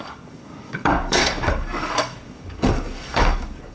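Objects, among them a hard plastic case, being picked up and moved about on a table: a handful of short knocks and clatters, the loudest a little over a second in.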